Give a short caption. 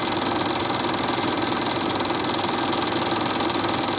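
Film projector running: a steady mechanical whirr and clatter.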